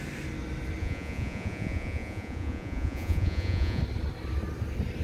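Low, gusty rumble of wind buffeting the camera's microphone.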